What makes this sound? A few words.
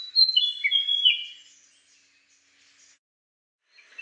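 songbird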